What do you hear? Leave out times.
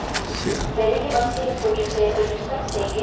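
Small metal coins clinking as they are picked from a palm and set down one by one on a wooden tabletop, with voices talking in the background.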